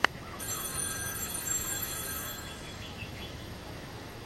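Mobile phone ringing for an incoming call: one bright, bell-like ring that starts just over half a second in and fades away over about three seconds. A sharp click comes just before it.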